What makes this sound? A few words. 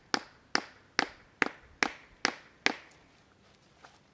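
hatchet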